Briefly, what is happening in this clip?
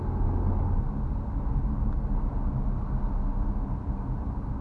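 Car driving on wet asphalt, heard from inside the cabin: a steady low engine and road rumble with tyre noise, and a few faint clicks.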